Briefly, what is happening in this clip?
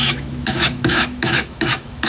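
Putty knife scraping over a wet painted wooden drawer front in repeated strokes, dragging the paint around.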